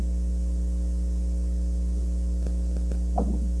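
Steady low electrical hum made of several constant tones, in a pause between spoken words; a faint brief sound comes about three and a half seconds in.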